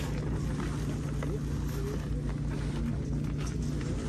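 Steady low outdoor rumble with a constant low hum, and faint distant voices.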